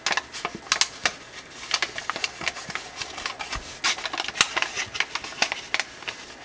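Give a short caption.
Thin gold foil paper crinkling and rustling under the fingers as it is folded and creased into an origami star, with many crisp crackles in quick, irregular succession.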